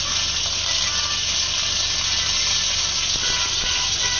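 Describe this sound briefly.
Fresh curry leaves and mustard seeds spitting in hot mustard oil in a frying pan: a dense, steady crackle of sharp pops and sizzling, the tempering (tadka) taking as the wet leaves hit the oil.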